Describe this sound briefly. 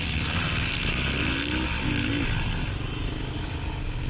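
Yamaha Raptor 250 quad's single-cylinder four-stroke engine running hard under race acceleration among other quads' engines.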